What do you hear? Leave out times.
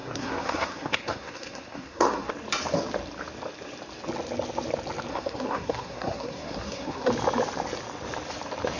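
Pot bubbling at a hard boil, a dense steady crackle of small pops.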